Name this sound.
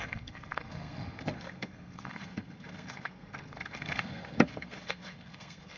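car door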